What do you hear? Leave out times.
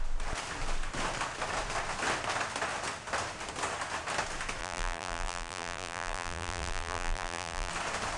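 Heavy rain falling on the roof overhead: a steady, dense patter.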